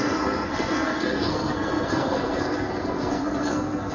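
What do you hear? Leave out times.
John Deere 6830 tractor's six-cylinder diesel engine working steadily under load, driving a McHale Fusion 3 baler-wrapper that is picking up and baling grass.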